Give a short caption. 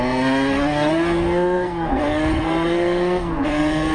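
Yamaha YZ85's two-stroke single-cylinder engine pulling the dirt bike along, its pitch climbing steadily.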